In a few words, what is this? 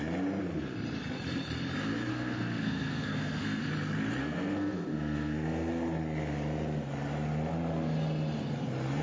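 car engine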